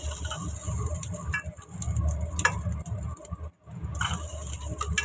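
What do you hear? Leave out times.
Black serving spoon scraping and knocking cold cooked rice out of a nonstick rice cooker inner pot into a wok: a scatter of short knocks and scrapes. A steady low hum runs underneath, and a hiss comes and goes.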